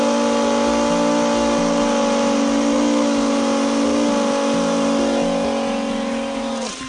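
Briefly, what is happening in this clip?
Two small DC hobby motors with plastic propellers, switched on by hand.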